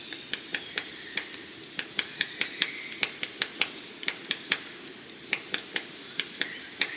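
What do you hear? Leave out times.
Great spotted woodpecker pecking at a tree trunk.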